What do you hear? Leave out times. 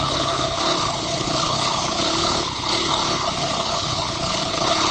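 Dirt bike engine running continuously along a trail, its revs rising and falling with the throttle.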